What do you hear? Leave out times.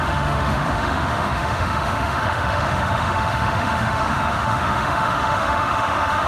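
Garden-scale model train's onboard engine sound running steadily, with a low hum under a higher drone, growing gradually louder as the train approaches.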